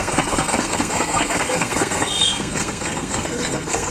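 Belt-driven sugarcane juice crusher running steadily, its rollers crushing cane stalks.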